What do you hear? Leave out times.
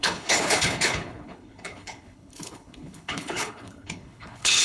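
Steel hoof-trimming chute clanking and rattling as a cow is moved into it: irregular knocks and bangs of metal gates and hanging chains.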